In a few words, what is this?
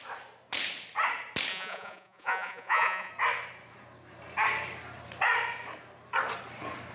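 dog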